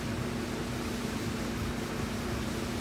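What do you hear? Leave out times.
Steady, even hiss with a constant low hum: unchanging shop background noise. The hand wet-sanding strokes do not stand out from it.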